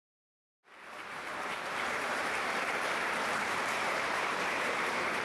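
Silence, then an audience's applause starts about a second in, swells quickly and holds steady.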